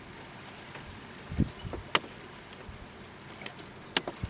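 Wind buffeting the microphone in a few brief low thumps over a steady outdoor hiss from wind and choppy water, with two sharp clicks.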